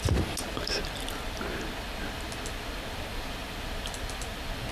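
Computer mouse clicks: a dull thump, then two sharp clicks within the first second, and a few faint ticks about four seconds in, over quiet room tone.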